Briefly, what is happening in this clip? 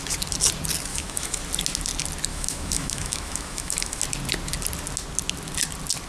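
A small dog gnawing a chew-bone held between its paws: irregular crunching clicks of teeth working at the chew as it tries to break a piece off.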